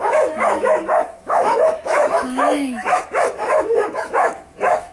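A dog barking over and over, about three short barks a second. It is jealous, attention-seeking barking from a dog kept away while another dog is being petted.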